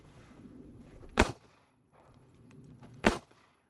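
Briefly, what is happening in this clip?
Three handgun shots.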